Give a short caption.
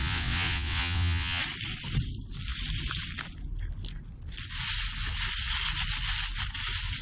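Plastic bags crinkling and rustling as they are crumpled and stuffed into a paper pocket covered in clear tape.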